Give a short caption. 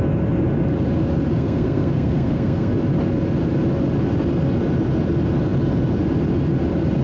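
Steady cabin noise of a jet airliner in cruise.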